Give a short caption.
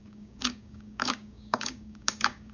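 Thick, ultra-clear slime topped with foam beads being pressed and worked by hand, making irregular sharp clicks and pops in quick clusters with short pauses.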